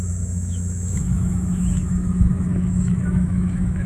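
Steady low engine hum, as of a motor vehicle running.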